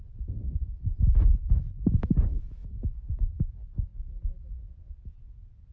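A run of deep, heavy booms and thuds, loudest a second or two in, then thinning out into weaker, scattered thumps.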